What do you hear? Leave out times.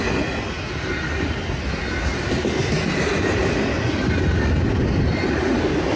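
Norfolk Southern freight train's cars rolling past, a steady rumble with the clatter of wheels over the rail joints and a faint high ringing from the wheels on the rails.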